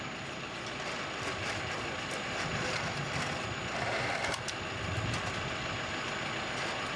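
Sonic drill rig's engine idling steadily, with a few light clicks from the tubing being handled.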